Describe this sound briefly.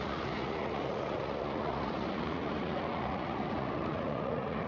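Lockheed Martin F-35A Lightning II fighters taking off, the single Pratt & Whitney F135 turbofan of each running at takeoff power without afterburner: a loud, continuous jet roar.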